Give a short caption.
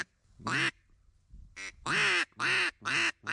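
Duck call blown in a run of quacks: a quick burst of short quacks, one longer quack.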